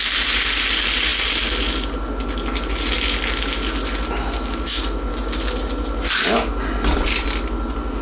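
Dry popcorn kernels pouring out of a jar into a small measuring cup, a grainy rattling hiss that tails off about one and a half seconds in. Then a few sharp clicks and knocks as the jar and cup are handled and set down.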